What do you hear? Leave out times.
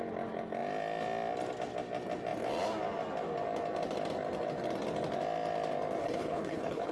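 Several small motorcycle engines running and revving inside a wooden wall-of-death drum as the riders circle its floor. The pitch rises and falls with the revs.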